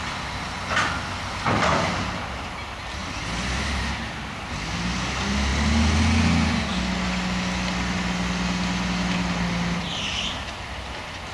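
Kalmar reach stacker's diesel engine running under load as it works its boom, revving up about three and a half seconds in and holding steady. Two sharp metal clanks a second or two in as the container is set down on the flat wagon.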